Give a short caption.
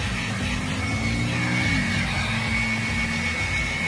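Hand-held hair dryer blowing steadily on its hot, high-power setting: a rushing hiss of air and motor.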